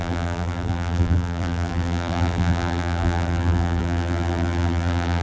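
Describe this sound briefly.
Fishing netter's diesel engine running with a steady low drone as the boat passes close, mixed with wind on the microphone and the wash of water along the hull.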